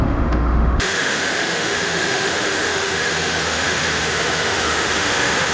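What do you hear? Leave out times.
Land Rover Defender engine running at low revs in first gear, heard from inside the cab as a steady low drone.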